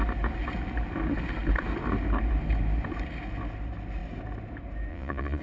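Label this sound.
wind noise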